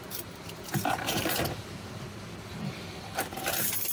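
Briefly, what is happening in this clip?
A bunch of keys, an ignition key with a separate key fob, jangling as they are handled, in three short bursts of clinking.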